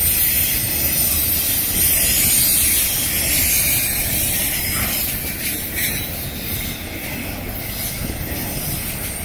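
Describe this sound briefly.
Intermodal freight train's well cars rolling past: a steady rumble of steel wheels on the rails.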